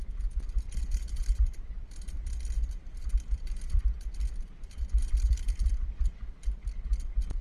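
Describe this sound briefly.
Mountain bike rattling and jingling as it is pulled by two dogs over a rutted dirt trail, with a heavy low rumble from bumps and wind on the microphone.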